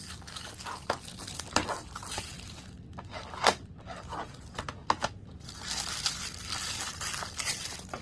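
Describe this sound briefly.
Plastic shrink-wrap being peeled and torn off a Blu-ray case.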